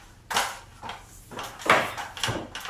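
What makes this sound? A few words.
stepladder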